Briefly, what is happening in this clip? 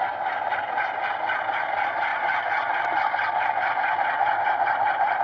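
Sound decoder in an HO-scale CP Rail diesel locomotive playing a diesel engine running under load through its small onboard speaker, thin in the bass.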